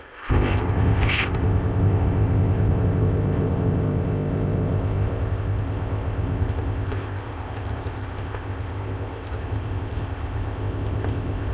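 Class C motorhome's engine and road noise heard from inside the cab while driving, a steady low hum that starts suddenly about half a second in. The lowest part of the hum weakens about halfway through, with faint high rattles over it near the end.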